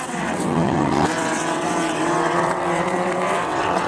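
Autocross race car engines running hard on a dirt track, the engine note climbing and shifting with throttle and gear changes.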